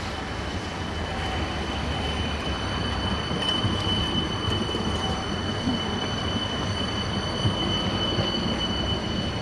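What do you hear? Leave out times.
Autentic low-floor tram rolling slowly past on curved street track, its wheels and running gear rumbling low.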